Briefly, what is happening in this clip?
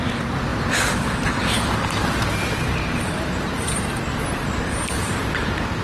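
Steady low rumble of street traffic.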